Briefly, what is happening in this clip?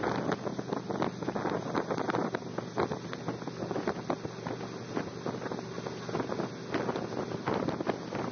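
Motorboat engine running steadily under way while towing, with the rushing wash of its wake and gusts of wind buffeting the microphone.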